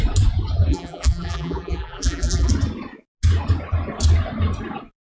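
Irregular sharp clicks and dull taps from working a computer's keys and input devices, breaking off twice for a moment.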